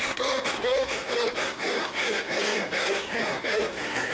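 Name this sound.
handling noise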